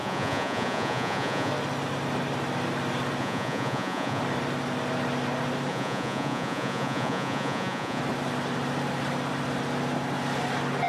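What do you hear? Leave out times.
KiHa 40 diesel railcar's original DMF15HSA six-cylinder diesel engine running under the floor, heard from inside the passenger cabin.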